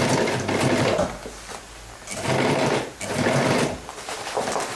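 Keller-51 sewing machine stitching through the coated tarpaulin of a snow-tube cover, running in short spurts with pauses between them. The stiff, slippery fabric feeds poorly.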